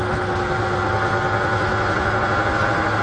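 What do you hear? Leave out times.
Benelli Leoncino 250's single-cylinder engine running steadily at cruising speed, heard from the handlebars with road and wind noise.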